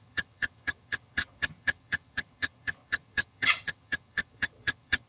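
Rapid, perfectly even clock-like ticking, about four ticks a second, with one short noise about three and a half seconds in.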